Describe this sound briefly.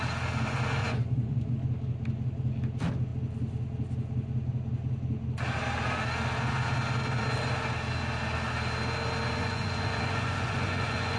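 Pickup truck engine idling with a steady low hum.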